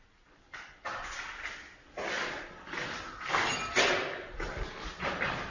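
Several scuffing, scraping footsteps on a grit-covered concrete floor, roughly one a second.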